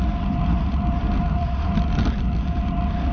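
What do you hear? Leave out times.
Road bike rolling fast on tarmac: wind rushing over the camera's microphone and tyre noise, with a steady high hum.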